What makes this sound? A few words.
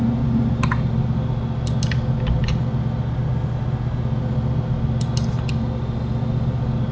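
computer mouse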